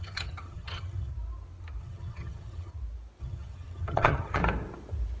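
Metal clicks and clacks of a brake spring tool against the springs, shoes and backing plate of a Chevy S10 rear drum brake during reassembly. Scattered light clicks are followed by a louder cluster of clacks about four seconds in, over a low pulsing hum.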